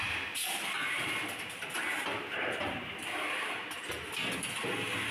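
Automatic lug crimping and ferrule marking machine running, its stations working with irregular sharp clicks and knocks over a steady hiss.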